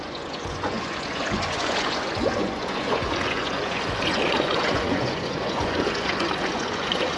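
Water lapping and trickling against the side of a boat's hull, a steady wash of small splashes.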